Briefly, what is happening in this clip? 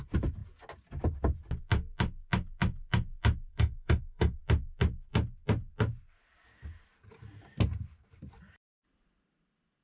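Hand saw cutting through a wooden board in quick strokes.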